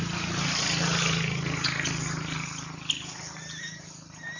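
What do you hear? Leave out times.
Outdoor ambience.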